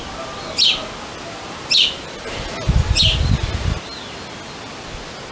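A bird calling outdoors: a short, high chirp repeated four times, about once a second. A low rumble about three seconds in lasts roughly a second.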